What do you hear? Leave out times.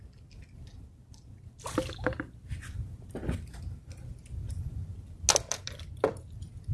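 Scattered, irregular clicks, taps and crackles of hands handling a small freshly caught fish, hook and fishing line, over a steady low rumble.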